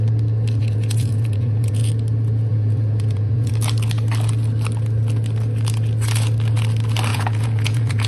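Foil wrapper of a Pokémon trading card booster pack being torn open and crinkled by hand: scattered crackles at first, growing busier from about halfway through, with the sharpest crinkle near the end. A steady low hum runs underneath.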